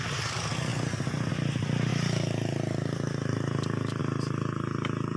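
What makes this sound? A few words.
vehicle engine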